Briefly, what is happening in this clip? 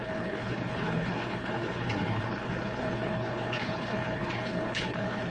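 Steady machine hum carrying one constant tone.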